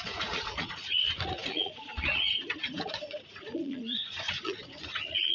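Domestic pigeons cooing in a loft, with several short high-pitched calls spaced a second or so apart and a few light clicks and rustles.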